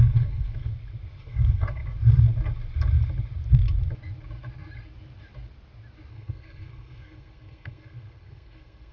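Wind buffeting the camera microphone aboard a Smaragd-class sailboat under sail, a gusting low rumble with a few sharp knocks. About three and a half seconds in it drops to a faint, even background.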